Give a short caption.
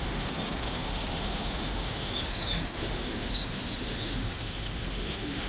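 A crate of laying-duck ducklings peeping: many short, high peeps repeating over and over.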